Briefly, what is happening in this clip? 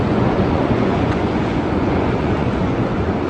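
Ocean waves breaking, a steady rushing wash of surf.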